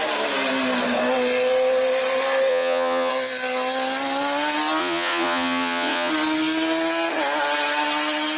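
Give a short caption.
Sports-prototype race car's engine at high revs on a hill-climb run.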